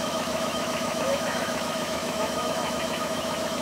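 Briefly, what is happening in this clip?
A small engine idling steadily.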